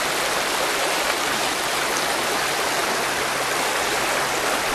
Biesdorf, Berlin, Deutschland - river Wuhle flow
Berlin, Wuhletal, river Wuhle flow, near S-Bahn station
(SD702, SL502 ORTF)